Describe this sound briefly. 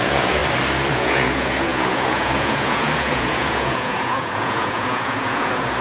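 A pack of 500cc outlaw cage karts racing on a dirt oval, their engines running hard together with revs rising and falling through the corners.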